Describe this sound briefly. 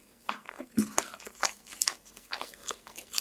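Close-miked eating sounds: a person chewing and biting mouthfuls of pork kimchi stew with ramen noodles and rice, with wet smacking and crunches of kimchi.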